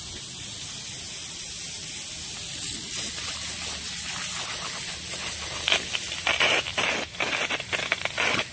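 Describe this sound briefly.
Garden hose spraying a steady hissing jet of water across grass.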